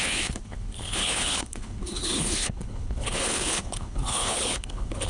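Kitchen knife slicing through a block of kinetic sand: a crunchy, grainy scrape with each cut, repeated about once a second.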